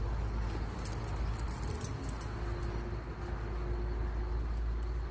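Soft rustling and small clicks of cotton macramé cord being wound by hand round a bundle of cords, busiest in the first half, over a steady low background rumble.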